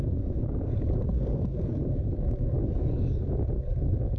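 Wind buffeting the microphone while riding a bicycle: a loud, steady low rumble.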